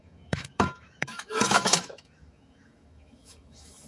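Scrap aluminum pieces clanking in a metal tub: three sharp knocks, then a longer metallic clatter about one and a half seconds in.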